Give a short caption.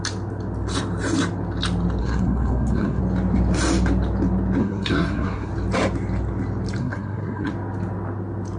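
Close-up chewing and mouth sounds of a person eating shawarma by hand: soft wet smacks and clicks scattered throughout. A steady low hum sits underneath.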